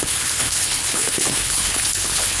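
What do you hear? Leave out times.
Steady rain falling, with many individual drops ticking close by over an even hiss.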